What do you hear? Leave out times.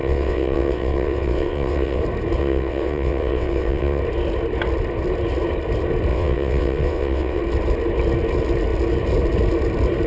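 Steady wind rush and tyre noise of a road bike riding at speed, picked up by a handlebar-mounted action camera, with an even drone in it and no breaks.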